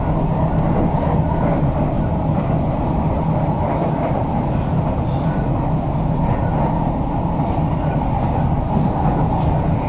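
C151C train cabin noise while running at speed: a steady low rumble of wheels on track that holds even throughout.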